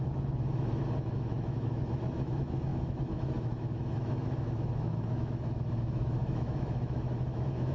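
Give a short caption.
Dirt-track stock car engine running hard under race load, heard from onboard the car.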